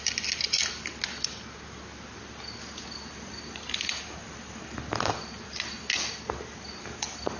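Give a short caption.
Colt Woodsman Match Target .22 pistol being handled, its action worked by hand.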